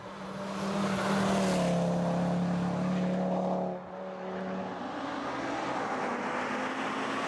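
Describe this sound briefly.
Audi TT RS rally car's turbocharged five-cylinder engine driven hard, revving up and falling away through gear changes and lifts of the throttle as it passes by several times.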